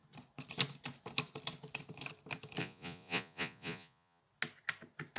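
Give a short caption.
A screwdriver backing out the screws of a Makita impact driver's plastic housing: long bursts of rapid clicking and scraping with short pauses between. A few sharp separate clicks come first, as the motor's brush holders are handled.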